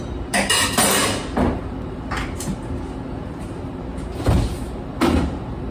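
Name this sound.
kitchen dishes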